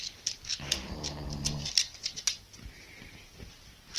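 A sleeping pug snoring: one buzzing snore lasting about a second, starting about a second in, with a run of small sharp clicks and snuffles around it in the first couple of seconds.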